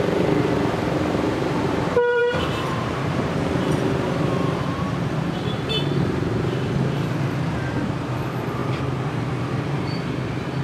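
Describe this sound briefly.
Diesel locomotive running as it shunts the Gajayana passenger coaches at a distance.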